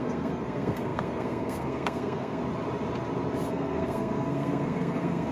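1996 Ford F-150 pickup heard from inside the cab while driving, its engine running steadily under road noise.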